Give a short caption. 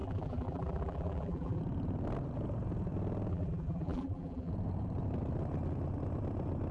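Motorcycle engine under way, its pitch rising several times as it accelerates, over a loud steady low rumble.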